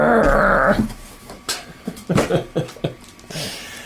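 A long, drawn-out vocal sound, wavering in pitch, that trails off about a second in, followed by a few faint clicks and rustles of handling.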